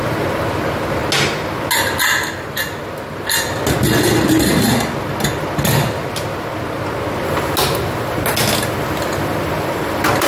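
Scattered clicks and knocks of objects being handled and set down, about a dozen, the sharpest about a second in and again about five and a half seconds in, over the steady hiss of a running fan.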